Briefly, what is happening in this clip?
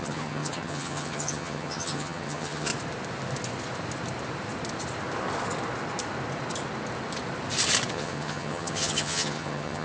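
A flock of small caged finches feeding: scattered short, high chirps and clicks with fluttering wings.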